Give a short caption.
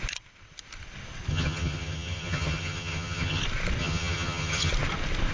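Mountain bike being ridden over gravel and grass: rumbling tyres, wind on the microphone, and scattered clicks and knocks from the bike rattling over bumps.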